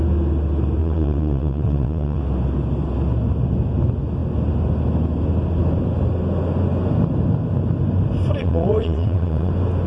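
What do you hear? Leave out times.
Steady road and engine noise of a moving car, heard from inside the cabin: a continuous low rumble of tyres on asphalt with the engine droning underneath.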